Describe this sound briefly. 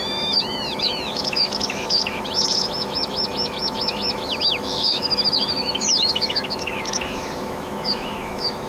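Small birds singing.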